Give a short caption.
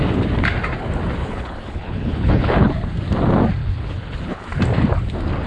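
Wind buffeting the camera microphone as an enduro mountain bike descends a dirt forest trail at speed, with the tyres rumbling over the dirt.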